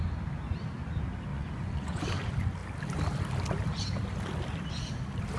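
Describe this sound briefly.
Small ripples lapping at the river's edge.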